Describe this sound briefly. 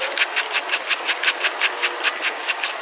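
Ridgid sewer camera reel and push cable being worked by hand.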